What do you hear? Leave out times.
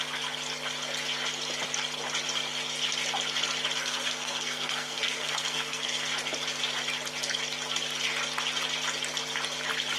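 Red fox eating meat from a metal tray: scattered small wet chewing clicks and smacks, with a few sharper ticks, over a steady hiss and a low hum.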